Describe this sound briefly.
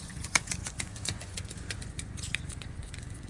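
A domestic goose splashing in a bucket of water.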